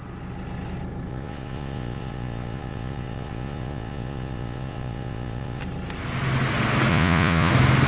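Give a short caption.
Fendt tractor with a silage trailer approaching on a lane, its engine running and growing louder as it draws near.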